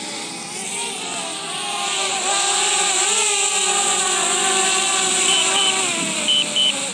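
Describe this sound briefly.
DJI Spark quadcopter's propellers buzzing as it descends to land on a low battery, the pitch wavering and the sound growing louder as it comes down close.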